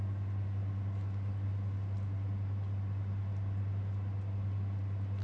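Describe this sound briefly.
A steady low machine hum, unchanging, with a few faint light clicks over it.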